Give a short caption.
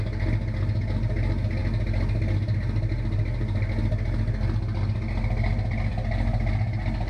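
Plymouth Duster 340's 340 cubic-inch V8 idling steadily, heard from behind at its twin exhaust tips.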